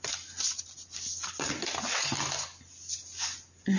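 A deck of heart-shaped oracle cards shuffled by hand: irregular soft clicks, slaps and rustles of card stock.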